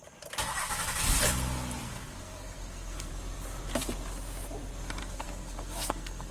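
2010 Honda Ridgeline's 3.5-litre V6 being started from inside the cab: the starter cranks for about a second, the engine catches and flares up briefly, then settles into a steady idle.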